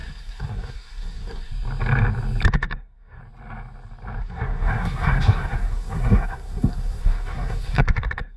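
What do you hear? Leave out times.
Wind buffeting a head-mounted action camera's microphone, with footsteps and the rustle of gear as the player moves on foot; the noise comes and goes in gusts, dropping away briefly a few times.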